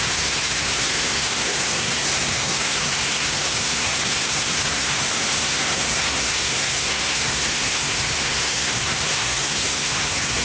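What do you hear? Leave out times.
Floodwater rushing through a flooded parking garage.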